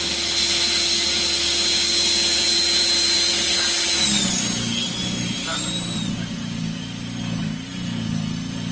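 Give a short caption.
A 2 kW YT6601 electric snow blower's motor and impeller run with a high steady whine.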